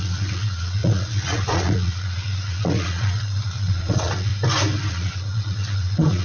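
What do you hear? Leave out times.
Wooden spatula stirring shrimps and vegetables in a frying pan, with irregular scrapes and knocks against the pan over a light sizzle and a steady low hum.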